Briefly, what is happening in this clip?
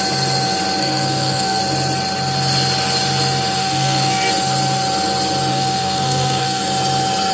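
Woodworking power tool running steadily.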